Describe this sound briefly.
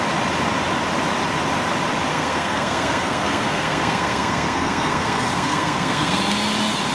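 Fire engines' diesel engines running steadily with their pumps engaged, feeding the charged hose lines, with a steady whine over the engine noise.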